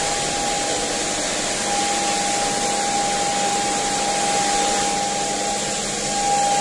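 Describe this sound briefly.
Turbine of an HVLP paint sprayer running steadily with a constant high whine, blowing air down the hose to the spray gun as polyurethane varnish is sprayed.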